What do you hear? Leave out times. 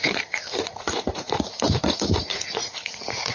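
Close-up crunching and chewing of clay pieces dipped in a wet white paste: a dense run of sharp crackles and bites.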